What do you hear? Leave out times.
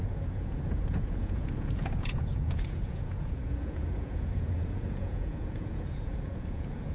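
A car driving through city streets.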